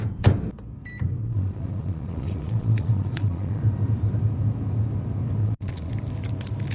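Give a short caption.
Microwave oven running with a steady low hum.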